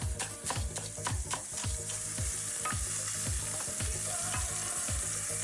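Chef's knife chopping spring onions on a wooden cutting board in quick, even strokes, stopping about one and a half seconds in. Then chopped onions sizzle steadily in hot olive oil.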